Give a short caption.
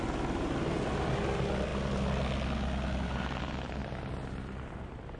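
Helicopter flying low past.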